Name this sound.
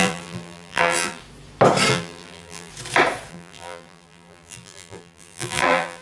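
knife chopping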